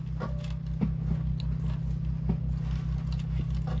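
Plastic gold pan being worked in a tub of water to wash off the light material: soft water sloshing with a few faint clicks of gravel in the pan, over a steady low hum.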